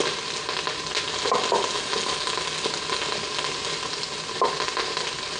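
Quartered mushrooms sizzling steadily in hot olive oil in an Instant Pot's stainless steel inner pot on high sauté, browning. A stirring utensil knocks sharply against the pot several times as they are stirred.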